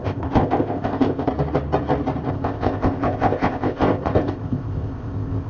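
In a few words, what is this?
scratching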